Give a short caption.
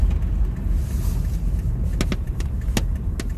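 Car driving slowly on an icy, slushy street, heard from inside the cabin: a steady low engine and road rumble.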